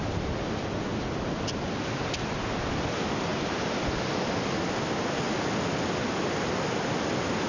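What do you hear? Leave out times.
Steady rush of the flood-swollen Winooski River churning below.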